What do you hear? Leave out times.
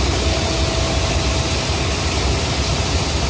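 nu-star Soft Touch Plus hydraulic-drive friction rollover car wash running over a car: a steady hiss of water spray with the whir of spinning cloth wrap brushes.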